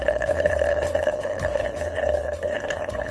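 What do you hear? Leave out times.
Juice being sucked hard through a drinking straw in one long, unbroken, steady draw with a crackly slurping texture.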